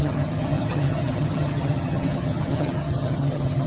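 Pan of venison steak simmering in tomato sauce on a gas stove: a soft steady hiss with a steady low hum underneath and a few faint ticks.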